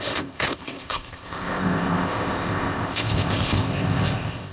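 A quick run of sharp clicks and rattles in the first second and a half, like small hard objects being handled, followed by a steady rushing noise that fades out near the end.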